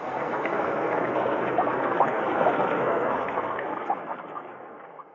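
A rushing, water-like noise that swells and then fades out over about five seconds, with a few faint short chirps in it.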